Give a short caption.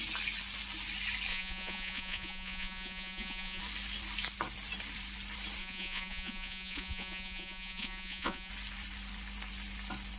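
Hot oil crackling and spitting in a kadai.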